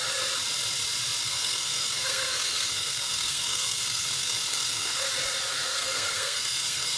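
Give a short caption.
A belt grinder runs steadily while a steel knife blade is ground freehand against the moving belt to form its bevel.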